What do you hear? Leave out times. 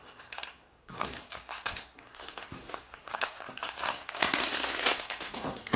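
Crinkling and rustling of a foil-plastic LEGO Minifigures blind-bag packet being handled and pulled open.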